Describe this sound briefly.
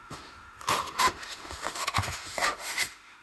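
Cardboard watch box being opened by hand.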